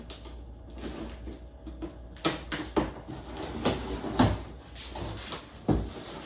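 Large cardboard shipping box being opened by hand: the top flaps are pulled and folded back, with scraping and rustling of cardboard and a few sharp knocks.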